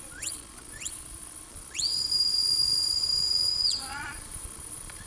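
Sheepdog handler's whistle commands to a working dog: two quick rising chirps, then one long, steady, high whistle that slides up at the start and drops away at the end.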